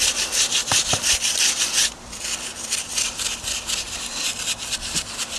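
Stiff bristle brush scrubbing a motorcycle's rear sprocket and drive chain, which are wet with foaming chain degreaser. It makes fast, even back-and-forth scratchy strokes, about seven a second, which get softer after about two seconds.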